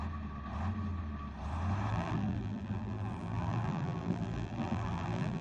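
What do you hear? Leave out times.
KAMAZ truck's diesel engine revving up and down again and again under load as the truck forces its way through deep slushy snow ruts.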